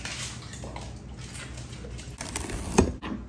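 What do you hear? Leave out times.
Celery being trimmed and broken with a kitchen knife over a plate: faint scrapes and rustles.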